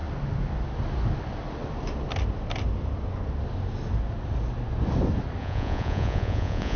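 Road traffic on a rain-wet street: tyre hiss and engine noise of passing cars over a steady low rumble. Two short clicks about two and a half seconds in, half a second apart.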